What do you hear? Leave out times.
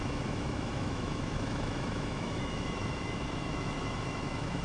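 Helicopter running steadily in flight: a dense, even engine and rotor noise with a thin, high, steady whine above it.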